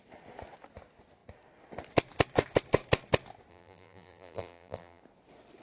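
Magfed paintball marker firing a rapid string of about seven shots in just over a second, starting about two seconds in. A few fainter scattered clicks come before and after.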